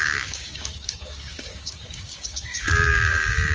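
Rajanpuri goat bleating twice: a short call at the start and a longer one about two and a half seconds in.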